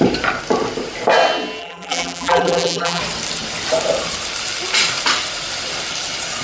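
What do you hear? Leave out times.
Dragonfly larvae sizzling as they fry in an aluminium pot, with a utensil stirring and knocking against the pot now and then.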